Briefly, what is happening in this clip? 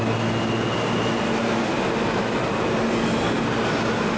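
New York City Subway R160 train running out of the station: a loud, steady rumble of wheels on rail with a steady electric hum and a faint high whine over it.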